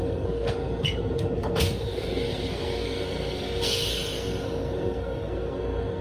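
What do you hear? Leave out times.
Long Island Rail Road M7 railcar toilet flushing.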